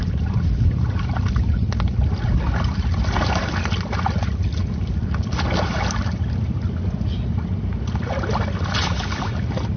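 Shallow seawater sloshing and splashing in a few short bursts as a Komodo dragon tugs at a large tuna, over a steady low rumble of wind on the microphone.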